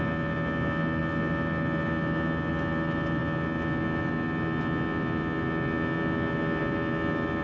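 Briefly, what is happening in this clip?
Airbus A321 cabin noise in flight over the wing: the jet engines and airflow make a steady drone with several constant tones held through it.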